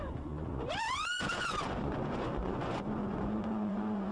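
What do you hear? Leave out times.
Car sliding off a snowy road and ploughing into the roadside snow bank: a loud, continuous rush and scrape of snow against the car.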